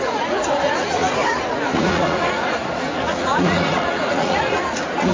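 Crowd chatter: many people talking at once, with overlapping voices.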